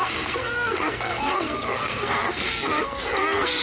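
Newborn golden retriever puppies squeaking and whimpering: many short, thin calls that waver in pitch and overlap one another.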